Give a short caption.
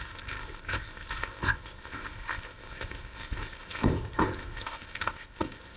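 Wooden spatula stirring squid roast in a non-stick pan: scattered knocks and scrapes against the pan over a faint sizzle of the simmering masala.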